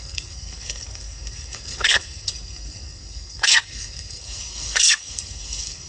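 Young macaque giving three short, loud squeals about a second and a half apart, over a steady high insect drone.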